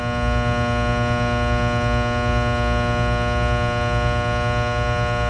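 A steady low electrical hum, a buzz made of many overtones at one unchanging pitch.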